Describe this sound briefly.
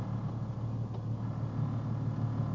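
Box truck's engine idling with a steady low hum, heard from inside the cab as the truck sits and creeps forward at walking pace.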